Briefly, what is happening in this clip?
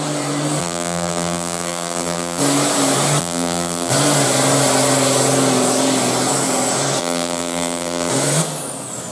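Diesel pulling tractor at full throttle, dragging a weight-transfer sled.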